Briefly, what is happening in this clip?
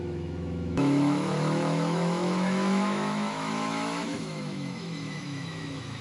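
2002 Subaru WRX's turbocharged flat-four under load on a chassis dyno.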